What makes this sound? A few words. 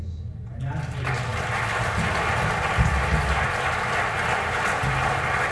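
applause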